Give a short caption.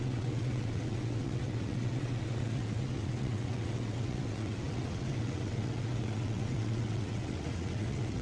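Truck cab interior: the engine running with a steady low drone at cruising speed, over a constant hiss of rain and tyres on the wet road.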